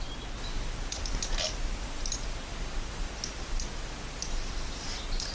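Computer mouse clicking: a scattering of faint, short clicks, some in quick pairs, over a low steady hum.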